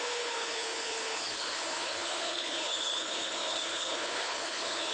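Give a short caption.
Corded electric chainsaw running and cutting into a block of log, its motor whine sagging and wavering in pitch as the chain bites.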